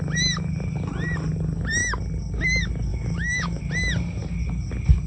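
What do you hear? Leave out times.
Newborn kittens mewing.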